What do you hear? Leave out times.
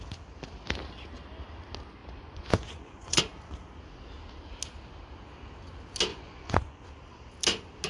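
Fresh dill stems rustling and snapping as they are broken and pushed into the neck of a glass jar packed with vegetables.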